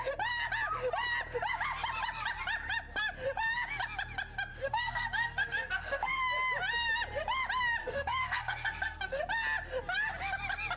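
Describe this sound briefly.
Several people laughing without a break: quick, overlapping rising-and-falling bursts of giggling.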